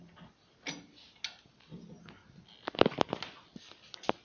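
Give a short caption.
Irregular metallic clicks, clinks and knocks as a steel cutting blade and its hub bolt are handled and fitted by hand into the rotor hub of a petrol flail mower. A few louder knocks ring briefly.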